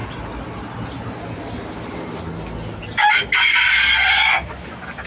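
A rooster crows once, a loud crow lasting about a second and a half, starting a little past halfway. Before it there is only faint background.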